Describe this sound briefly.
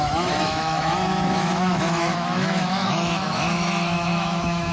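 Several youth motocross bikes racing past on the track, their engines revving up and down with overlapping rising and falling pitches as they power out of the corners.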